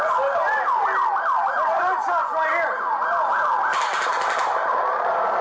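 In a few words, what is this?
siren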